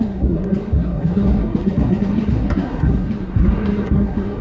Brno city firemen streetmusic
streetmusic with firemens, dance on the street, talks in the background
4 May 2011, 10:36